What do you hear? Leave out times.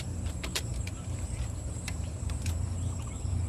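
Wind rumbling on the microphone outdoors, with a few light clicks and a steady high insect drone.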